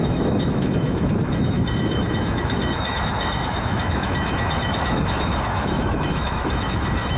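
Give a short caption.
Diesel locomotive approaching, its engine running with a steady low rumble.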